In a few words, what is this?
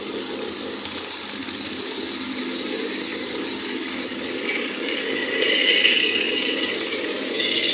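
plate compactor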